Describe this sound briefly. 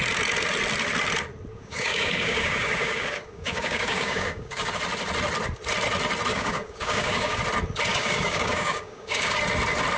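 Woodworking power tool running and cutting wood.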